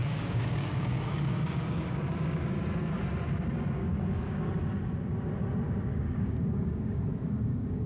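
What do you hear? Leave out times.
Airplane flying overhead.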